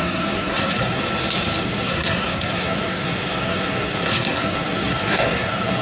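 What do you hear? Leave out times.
Chicken broth boiling in a large pot on the stove: scattered small bubbling pops over a steady hum with a faint high whine.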